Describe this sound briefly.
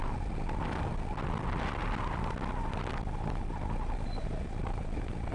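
Wind rushing over the microphone of a Kawasaki Ninja 650 riding along a road, with the bike's parallel-twin engine running underneath.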